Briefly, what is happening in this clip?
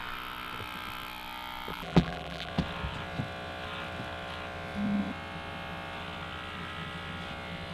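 Electric hair clippers buzzing steadily as they shave hair off a head.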